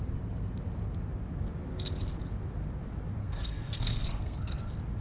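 A steady low rumble, with short high-pitched calls about two seconds in and again around four seconds, the second sliding down in pitch.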